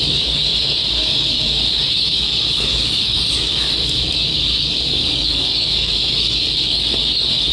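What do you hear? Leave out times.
A large brood of about a hundred young chicks peeping all at once, their cheeps blending into one steady high-pitched chorus.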